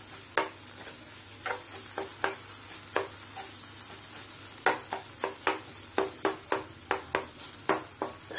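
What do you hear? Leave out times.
Metal spatula scraping and tapping against a metal kadai as boiled potato, bitter gourd and tomato are mashed in it, over a steady sizzle.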